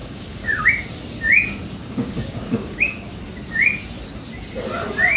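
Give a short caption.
Caged Javan myna (jalak kerbau) singing.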